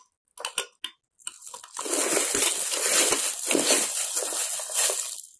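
A metal lid clicks down onto a glass mason jar a few times, then its threaded screw band is twisted shut by a hand in a plastic glove. The twisting makes a steady crinkling scrape, from about one and a half seconds in until just before the end.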